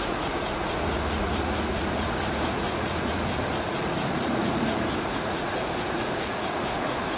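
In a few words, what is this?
cricket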